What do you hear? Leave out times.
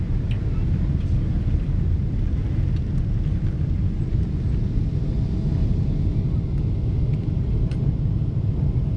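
Cabin noise of a Boeing 777-200 on its takeoff roll: a steady, loud, deep rumble of the engines at takeoff power and the wheels on the runway.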